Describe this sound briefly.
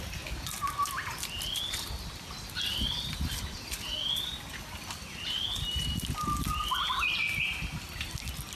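Handfuls of wet clay slapped and pressed onto a mud furnace wall, giving soft low thumps.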